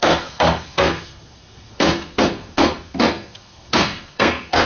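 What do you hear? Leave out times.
A small mallet tapping a lightweight, translucent Storm Stoppers window-protection panel into place around a window frame.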